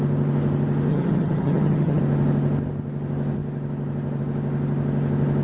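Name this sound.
boat engine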